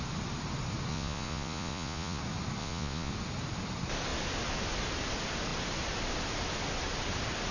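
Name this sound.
pink noise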